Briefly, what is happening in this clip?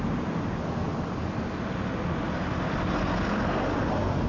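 Road traffic.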